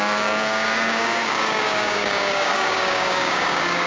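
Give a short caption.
Honda VFR400 racing motorcycle's V4 engine at high revs, heard from on board with wind rush; the revs rise and fall through the corners, with several abrupt pitch steps at the gearshifts.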